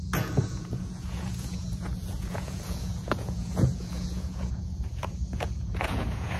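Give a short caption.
Footsteps on dry grass and a concrete tee pad, with scattered light knocks, over a faint steady chorus of insects.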